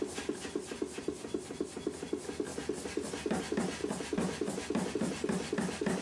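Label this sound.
forging hammer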